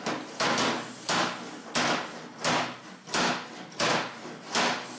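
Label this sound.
hammer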